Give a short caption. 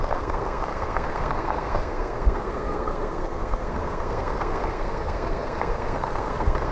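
Lectric e-bike riding along a road, with a steady crackling rush of tyre and riding noise.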